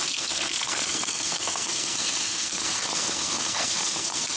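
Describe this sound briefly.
Water poured onto a hot brass-and-steel artillery shell fuse, the metal hissing and sizzling steadily as the water boils off in steam.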